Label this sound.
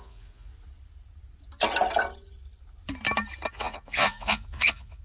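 water pouring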